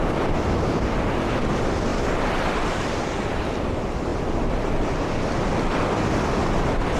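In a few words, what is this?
ocean waves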